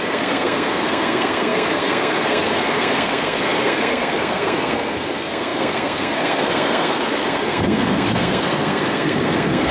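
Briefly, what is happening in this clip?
Heavy thunderstorm rain falling steadily, a dense hiss.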